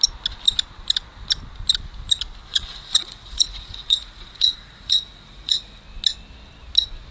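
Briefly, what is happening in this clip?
Common kestrel calling.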